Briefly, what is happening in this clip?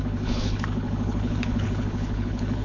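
Evinrude outboard motor running steadily at trolling speed: an even, low, pulsing drone.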